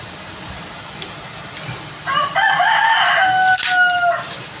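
A sharp wooden click nearly four seconds in as the popsicle-stick hidden blade snaps out along the forearm. Under it, a long crowing call of about two seconds sits in the background.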